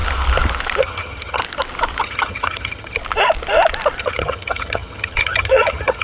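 Wind rumbling on a helmet camera's microphone, with scattered sharp clicks and knocks and short squeaky cries about halfway through and again near the end.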